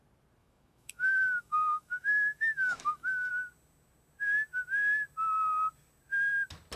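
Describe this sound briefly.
A man whistling a tune in a string of short, clear notes that step up and down.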